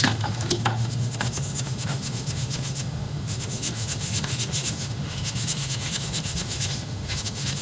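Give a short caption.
A thin metal rod scraping and clicking as it is jabbed up and down inside a radiator core's tubes, rodding out clogged tubes.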